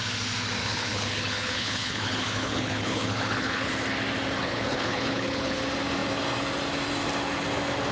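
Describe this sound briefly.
Intermodal freight train cars loaded with truck trailers rolling past at speed: a steady rumble and clatter of steel wheels on the rails, with a faint steady whine.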